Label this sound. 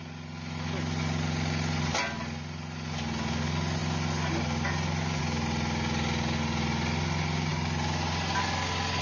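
mini excavator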